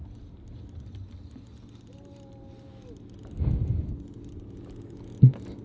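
Spinning reel being cranked against a heavy hooked fish: faint, rapid mechanical ticking from the reel's gears and handle, with a low thump about three and a half seconds in.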